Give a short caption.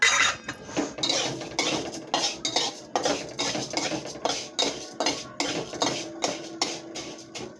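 Flat steel spatula scraping and clinking against a small steel kadhai in quick, repeated strokes as fenugreek seeds are stirred while roasting in a little oil.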